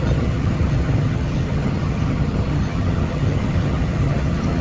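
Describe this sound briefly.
A city transit bus under way, heard from inside the passenger cabin: steady engine and road noise, heavy in the low end. A faint hum rises and falls in pitch as the bus speeds up and slows.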